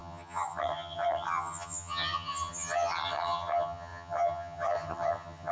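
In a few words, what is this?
dog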